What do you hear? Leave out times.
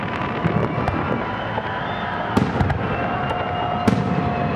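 Aerial firework shells bursting in a display: sharp bangs.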